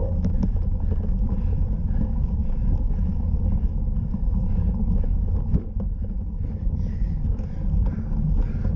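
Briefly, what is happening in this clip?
Steady low rumble and rattling of a cyclocross bike riding over rough, muddy grass, with many small knocks as the wheels hit bumps. Wind buffets the microphone of the bike-mounted camera.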